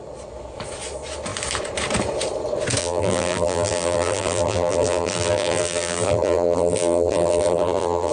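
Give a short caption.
Inner packaging being drawn out of a cardboard retail box by hand: dry scraping and rustling of paperboard against paperboard, with light clicks and crinkles.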